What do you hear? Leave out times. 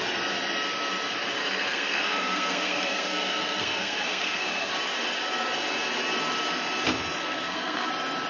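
iRobot Roomba robot vacuum running on carpet: a steady whir of its motor and brushes with a thin, steady high whine on top.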